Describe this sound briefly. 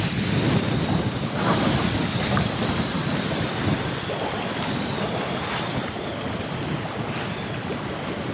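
Wind buffeting the microphone over choppy sea water.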